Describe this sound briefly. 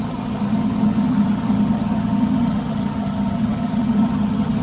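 Engine running steadily at a constant speed, with a strong, even hum and a slight rise and fall in loudness.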